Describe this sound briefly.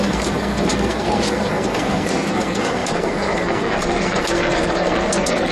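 N gauge model trains running: the steady whirr of small electric locomotive motors and wheels rolling on the track, with scattered sharp clicks.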